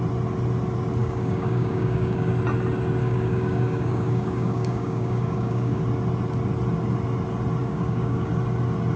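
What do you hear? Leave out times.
Countertop air fryer running, its fan giving a steady hum.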